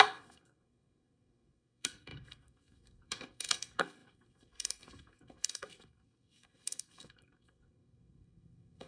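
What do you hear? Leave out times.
A torque wrench tightening the front pump-to-case bolts of a GM TH400 automatic transmission to full torque of 18 foot-pounds. Irregular sharp metallic clicks and short runs of ratcheting clicks.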